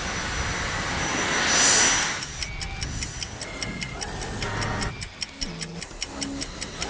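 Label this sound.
vacuum cleaner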